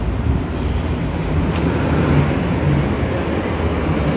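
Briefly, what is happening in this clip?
An articulated city bus drives slowly past close by.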